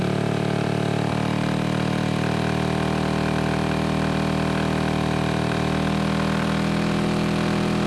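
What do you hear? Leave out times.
Yamaha N-Max 155's single-cylinder engine running through a Remus RSC carbon slip-on exhaust with the dB-killer baffle removed, heard close at the muffler.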